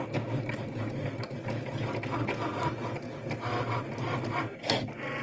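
Cricut cutting machine running, its carriage motors whirring steadily as the tool head travels across the mat, with a brief knock about five seconds in.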